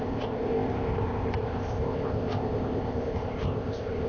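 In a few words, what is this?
trading cards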